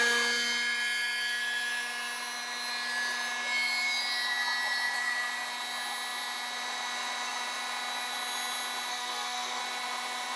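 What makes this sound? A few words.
heat gun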